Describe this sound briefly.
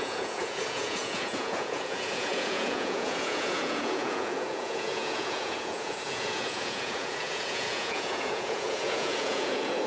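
Long freight train of loaded timber wagons rolling past close by: a steady loud rumble of steel wheels on the rails with a regular clacking as each wheelset passes.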